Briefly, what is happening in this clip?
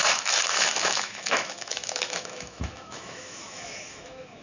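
Plastic wrapper of a card pack crinkling and tearing as it is worked open by hand, with several sharper, louder crackles along the way.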